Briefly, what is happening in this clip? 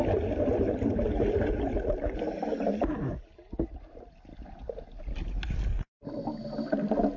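Muffled underwater sound picked up by a camera below the surface: a continuous rushing, gurgling water rumble. It breaks off abruptly several times and starts again.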